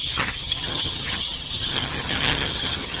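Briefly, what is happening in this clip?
Wind rumbling across the microphone of a gun-mounted shot camera carried through tall dry prairie grass.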